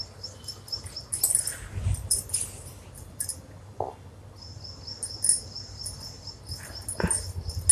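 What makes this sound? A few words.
fabric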